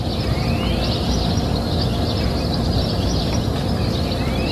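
Dawn chorus of small birds: many short high chirps, with a rising whistled call about half a second in and another near the end, over a low steady rumble.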